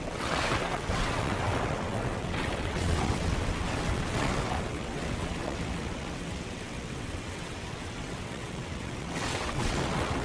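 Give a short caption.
Thunderstorm: a steady, loud rushing storm noise, with deep rolls of thunder swelling up several times.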